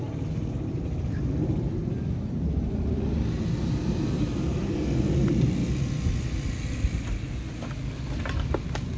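Low, steady rumble of road traffic, with a few sharp clicks near the end.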